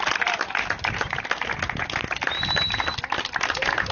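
A group of people applauding, many hands clapping steadily and out of step with one another.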